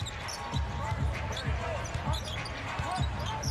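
A basketball dribbled on a hardwood arena court, a run of low bounces about two a second, under steady crowd noise.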